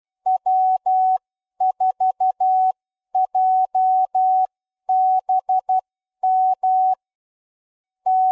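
Morse code sent as a steady tone of about 750 Hz, keying the amateur radio callsign W4JBM (.-- ....- .--- -... --) and then K (-.-), the "go ahead" prosign.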